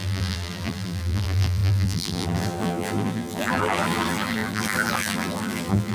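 Kayak paddle strokes: water splashing and trickling off the blades in washes about every second and a half, with a few sharp clicks, over a faint steady low hum.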